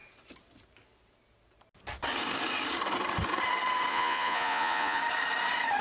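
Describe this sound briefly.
Metal lathe with a roller tool pressed onto a spinning metal shaft.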